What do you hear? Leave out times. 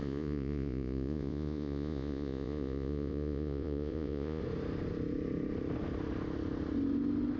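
A motorcycle engine running at a steady road speed, heard from the rider's own bike with wind noise on the microphone. The engine note rises and falls a few times with the throttle.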